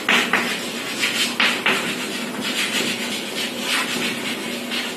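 Chalk writing on a blackboard: a series of short, faint scratchy strokes and light taps as words are written out.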